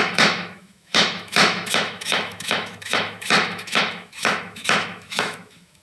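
Kitchen knife slicing a peeled potato on a plastic cutting board, the blade knocking the board about two to three times a second, with a short pause about half a second in.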